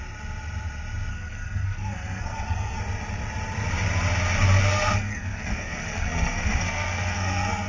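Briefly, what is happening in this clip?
Honda Gold Wing GL1800's flat-six engine running on the move, with steady road and wind noise.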